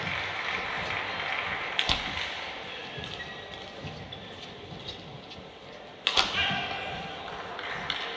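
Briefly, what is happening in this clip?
Badminton rackets striking a shuttlecock in a rally.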